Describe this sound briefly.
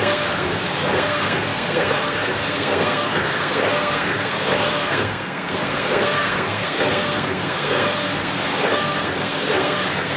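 Epson-based A4 flatbed inkjet printer printing onto a T-shirt.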